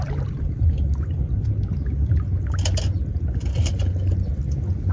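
Shallow field water splashing and sloshing as someone wades and gropes through it by hand, with two brief louder splashes about three and four seconds in, over a steady low rumble.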